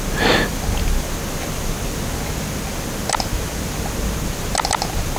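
Computer mouse clicking against near silence: a single click about three seconds in, then a quick double-click near the end.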